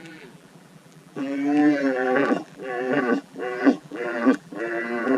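Red deer stag roaring in the rut. A faint call opens, then about a second in comes one long, loud roar, followed by four shorter roars in quick succession.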